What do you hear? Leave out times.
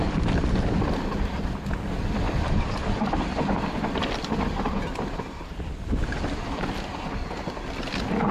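Mountain bike riding down a dirt trail: wind noise on the microphone over the tyres rolling on dirt, with the bike rattling and clattering over bumps.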